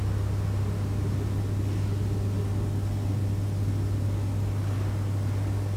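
Steady low hum with a constant hiss over it; nothing else happens.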